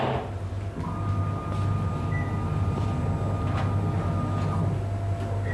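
Espresso Book Machine's motors and mechanism running as it transfers the glue-bound book block down to the trimming section: a steady hum with a thin whine from about half a second in until about four and a half seconds in, and a few light mechanical clicks.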